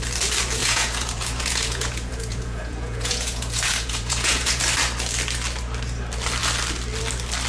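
Foil trading-card pack wrappers crinkling as packs are torn open and the cards handled, in irregular bursts, with the sharpest crackle about four and a half seconds in, over a steady low hum.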